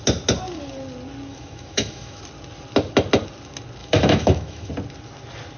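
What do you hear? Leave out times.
Metal kitchen knife clicking and scraping against the cooking pot and cutting board as cubed spam is knocked into the pot.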